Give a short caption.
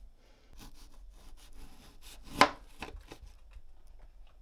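A knife slicing a pear into thin rounds on a cutting board, with irregular soft cutting strokes and taps of the blade on the board.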